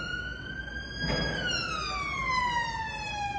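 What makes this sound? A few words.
siren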